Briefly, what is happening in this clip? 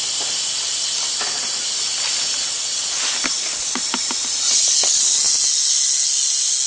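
Western diamondback rattlesnake rattling.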